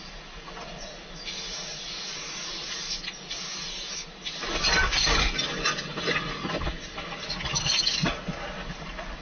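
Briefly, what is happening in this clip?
Aerosol spray paint can hissing in repeated bursts of varying length as graffiti tags are sprayed, with short knocks and handling noise in between.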